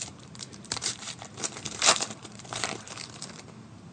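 Thin plastic wrapping from trading-card packs crinkling and tearing in gloved hands: a run of irregular crackles, loudest about two seconds in, thinning out near the end.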